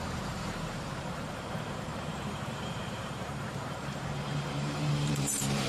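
Steady low mechanical drone, like a motor running, that swells near the end into a louder droning hum, with a brief rasping scrape about five and a half seconds in.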